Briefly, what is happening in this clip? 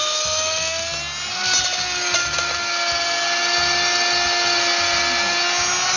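Porter-Cable router running as a CNC mill spindle, its 1/4-inch bit routing a square cut into 1/2-inch plywood. A steady high motor whine with cutting hiss, the pitch wavering slightly as the load on the bit changes.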